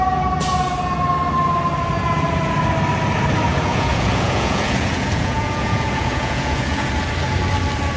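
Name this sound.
fire engine siren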